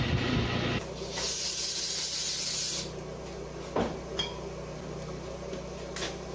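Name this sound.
compressed air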